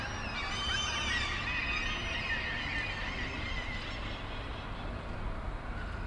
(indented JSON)
{
  "title": "Holstenbrücke, Kiel, Deutschland - Sunday in Kiel (binaural recording)",
  "date": "2021-05-30 13:39:00",
  "description": "Quiet sunday in Kiel around noon. Gulls always looking for a snack to steal from people in a near cafe, pedestrians, some traffic, distant 1:45 PM chimes of the town hall clock. Sony PCM-A10 recorder with Soundman OKM II Klassik microphone and furry windjammer.",
  "latitude": "54.32",
  "longitude": "10.14",
  "altitude": "5",
  "timezone": "Europe/Berlin"
}